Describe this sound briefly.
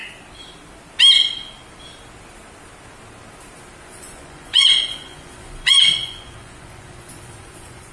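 A caged brinji kelabu bulbul calling in short, clipped notes, some single and some in quick runs of two or three.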